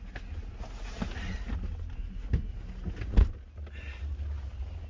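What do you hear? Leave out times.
Someone getting into an SUV's driver seat.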